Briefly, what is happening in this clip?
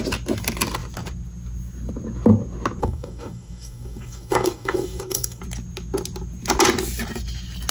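Packaging being handled during an unboxing: paper or plastic being torn and peeled, with scattered sharp clicks and taps.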